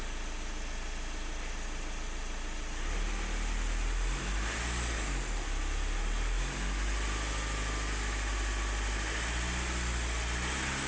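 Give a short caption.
2013 Volkswagen Passat engine running in Park, heard from inside the cabin: a steady idle for the first two-thirds.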